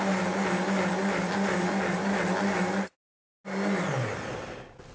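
Countertop blender running steadily, grinding soaked sunflower seeds with water and garlic into a smooth sunflower milk. About three seconds in it breaks off abruptly, then the motor is heard spinning down, its pitch falling, until it stops.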